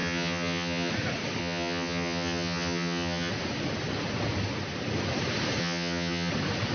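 Sea surf with wind blowing across the microphone: a steady rushing noise.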